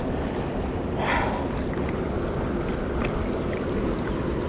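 Wind rumbling on the microphone over river water, with a short rustle of handling about a second in and a few light clicks.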